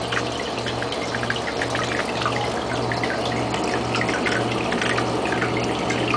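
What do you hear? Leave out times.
Aquarium water trickling and dripping steadily, with many small irregular splashes, over a faint low hum that pulses evenly.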